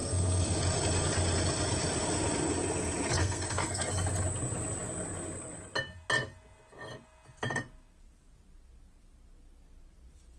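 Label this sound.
drill press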